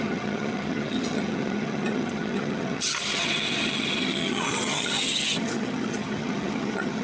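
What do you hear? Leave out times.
Cold welding machine humming steadily.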